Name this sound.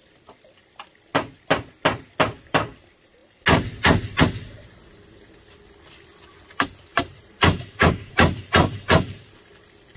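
chopping tool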